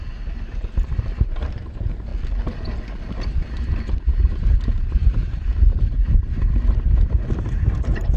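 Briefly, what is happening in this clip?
YT Tues downhill mountain bike ridden fast down a dirt trail: knobby tyres rumbling over the dirt, with steady clatter and knocks from the bike over bumps and wind rushing across the camera microphone.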